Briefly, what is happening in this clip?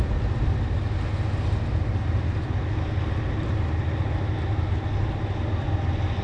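A steady low engine rumble with a droning hum, running on without pause.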